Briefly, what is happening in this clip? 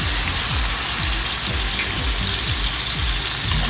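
Tomatoes and onions sizzling in a hot metal wok.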